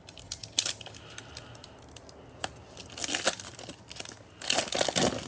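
A foil Panini Prizm football card pack being torn open and crinkled by hand, with scattered sharp crackles; the loudest tearing comes twice, about three and four and a half seconds in.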